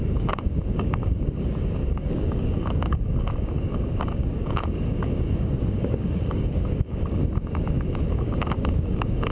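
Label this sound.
bicycle riding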